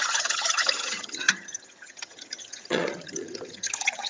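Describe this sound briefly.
Wine pouring and splashing as it is racked off its lees by hand, without a pump, in several long spells with short breaks between.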